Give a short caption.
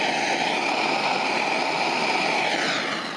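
Sievert propane torch flame, a steady rushing hiss, heating a steam-pipe joint for silver soldering.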